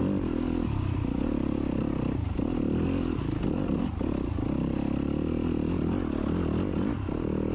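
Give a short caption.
Yamaha YZ250FX four-stroke single-cylinder dirt bike engine running at trail-riding speed, its note rising and falling with frequent brief dips as the throttle is rolled off and back on.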